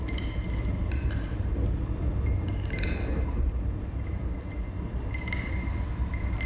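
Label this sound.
ice cubes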